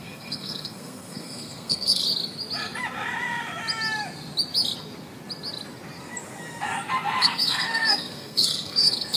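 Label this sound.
rooster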